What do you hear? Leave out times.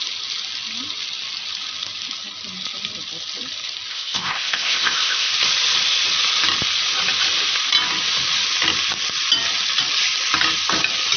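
Chopped tomatoes, onion and tomato paste sizzling in hot oil in a stainless steel pot while a spoon stirs and scrapes against the pot, making scattered clicks.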